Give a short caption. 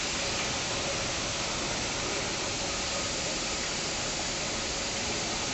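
Coal pouring out of the open bottom-discharge doors of BOBR hopper wagons onto a track-hopper grating: a loud, steady rushing noise, with a faint steady hum under it.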